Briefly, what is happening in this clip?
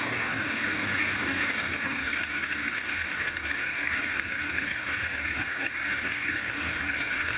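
Small race car's engine running steadily at racing speed, heard from a camera mounted on the car.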